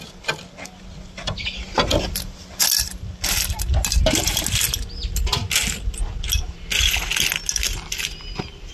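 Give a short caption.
Scattered knocks and clatter.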